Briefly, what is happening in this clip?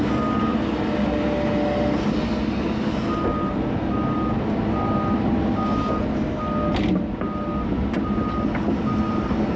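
Excavator's diesel engine and hydraulics running steadily, heard from inside the cab as the bucket spreads loose dirt.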